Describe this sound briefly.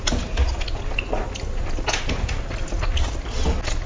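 Close-miked eating sounds of two people having rice and curry by hand: chewing, with many short, irregular wet clicks from mouths and from fingers mixing rice on the plates.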